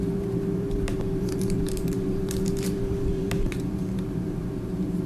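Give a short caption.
Foil Pokémon booster-pack wrapper crinkling and being torn open, with scattered sharp crackles.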